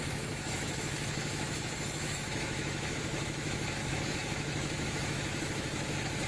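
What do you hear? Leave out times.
Band sawmill running steadily as its vertical blade rips lengthwise through a large log, a loud continuous machine hum with the hiss of the cut.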